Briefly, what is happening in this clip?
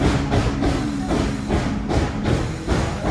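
Narrow-gauge steam locomotive working ahead of an open coach.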